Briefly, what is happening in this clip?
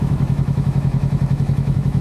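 Kawasaki Z650's parallel-twin engine running at a steady cruise under heavy wind rush on the microphone.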